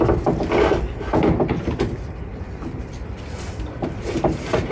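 Knocks and sliding scrapes of a timber sash window's parts being handled in the case: a cluster of knocks in the first second and a half, then a few more near the end.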